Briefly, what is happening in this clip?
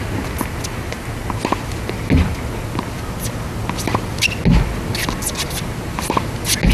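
Tennis backboard rally: a tennis racket hitting the ball, the ball striking the backboard and bouncing on the hard court.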